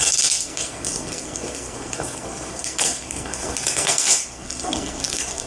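Scissors cutting and scraping along packing tape on a cardboard box: short scratchy rasps, with a sharp click about two and a half seconds in and another cluster of rasps just after.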